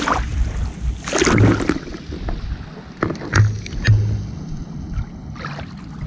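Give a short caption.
Sea waves splashing and lapping in uneven surges.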